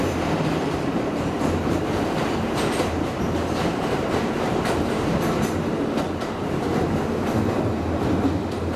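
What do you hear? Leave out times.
NYC subway R160 trains running at speed in a tunnel, heard from inside the moving car.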